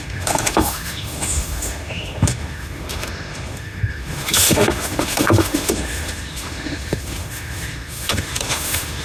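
Hand salting of gutted whole fish in a stainless-steel bowl with a perforated insert: the wooden salt scoop, the fish and the metal give scattered light clicks and knocks, thickest about halfway through.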